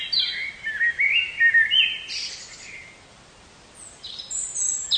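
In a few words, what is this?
bird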